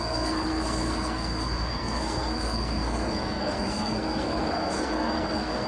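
Rural outdoor ambience: a steady high-pitched insect drone over a noisy background, with a low rumble that fades out a little past halfway. Right at the end a puppy begins to whimper.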